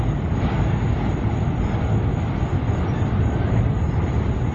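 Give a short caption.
Autorack freight cars rolling past on the rails, a steady rumble of wheels and cars.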